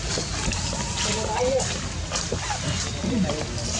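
A few short vocal calls gliding up and down in pitch, over a steady low background rumble with scattered brief ticks.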